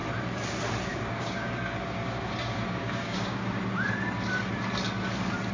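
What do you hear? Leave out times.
Shredded cabbage slaw being tossed and squished with gloved hands in a large stainless steel bowl, over a steady machine hum.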